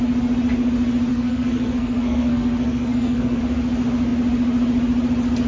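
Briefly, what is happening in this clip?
An engine running steadily: one even droning hum over a low rumble, unchanging throughout.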